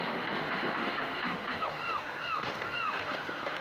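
Liquid glugging out of a bottle as a drink is poured into mugs: a quick run of short gurgles for about three seconds, with a few light clinks.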